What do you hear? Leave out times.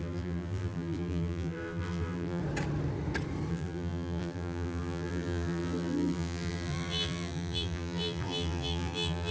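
Road traffic going by.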